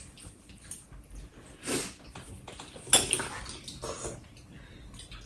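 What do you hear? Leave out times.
Spoons clinking and scraping against soup bowls, irregular taps from several people eating soup at a table.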